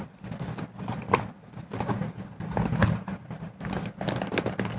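Hands turning over and opening a small cardboard earbuds box: soft rustles and scrapes with a few sharp clicks, the sharpest about one and a half seconds in.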